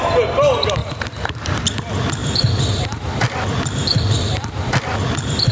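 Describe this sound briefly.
A basketball being dribbled on a hardwood court.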